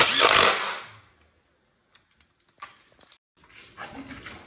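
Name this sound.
impact wrench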